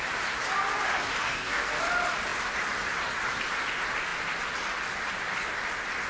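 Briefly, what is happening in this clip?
Theatre audience applauding steadily after a ballet solo.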